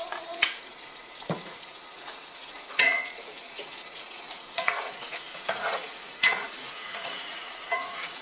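Chicken stir-fry sizzling in sauce in a cast-iron skillet while it is stirred with a wooden spoon and a spatula, with the utensils scraping through the food and knocking sharply against the pan every second or so, the loudest knock about three seconds in.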